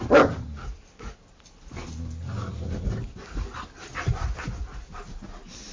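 Dogs playing rough at close range: panting and low play-growling, with one short loud noise about half a second in.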